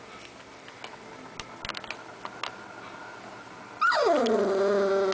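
One-month-old Briard puppy giving a single drawn-out cry about three and a half seconds in that starts high, slides down and is held for nearly two seconds. A few light taps come before it.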